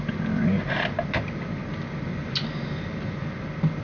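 A few light, sharp clicks and taps of hard-plastic action figures being handled and set down on a display base.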